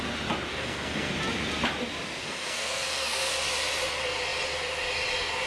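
Railway passenger coaches rolling slowly past, with a low rumble and a few sharp clicks of the wheels over rail joints. About two seconds in, a steady hiss with a held tone takes over.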